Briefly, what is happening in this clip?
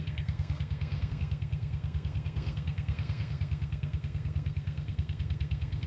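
A stationary engine running steadily with an even, rapid beat.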